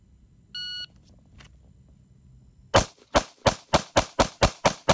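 A shot timer's start beep, then about two seconds later a handgun drawn from concealment fires a rapid string of ten shots, about four a second.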